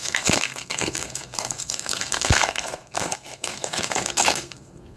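Foil Magic: The Gathering booster pack wrapper being torn open and crinkled as the cards are slid out, a dense crackle with sharp snaps. The crackling stops about a second before the end, followed by one last short crinkle.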